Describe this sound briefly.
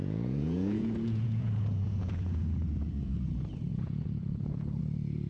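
Sport motorcycle's engine running while riding.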